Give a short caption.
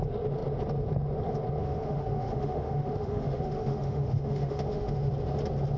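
Conveyor tunnel car wash heard from inside the car: a steady low hum of wash machinery with water streaming over the windshield.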